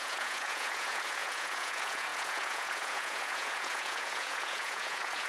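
Audience applauding, a dense, steady clapping from a large crowd.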